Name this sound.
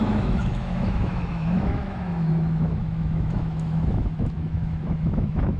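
boat engine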